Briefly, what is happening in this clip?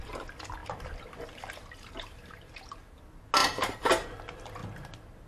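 Water trickling and dripping.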